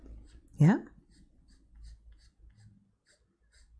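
Faber-Castell Polychromos coloured pencil scratching lightly on paper in a steady run of short flicking strokes, roughly three to four a second. These are light, feathery shading strokes laying down blue.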